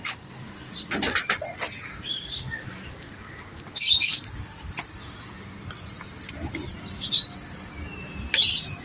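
Small birds chirping in a few short, high bursts, the loudest about three and a half seconds in and another near the end.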